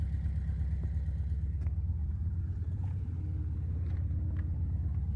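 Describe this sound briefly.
1984 Volkswagen Transporter's 78 PS 1.9-litre water-cooled flat-four petrol engine idling steadily, with a few light clicks over it.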